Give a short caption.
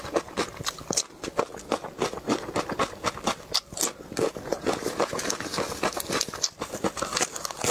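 Close-miked mouth chewing, wet and crunchy.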